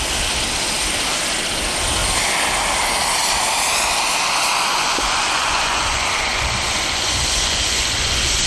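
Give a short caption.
Turbine-powered radio-controlled model helicopters in flight: a steady high turbine whine over rotor noise, with the pitch of the whine gliding up and down as the helicopters fly past.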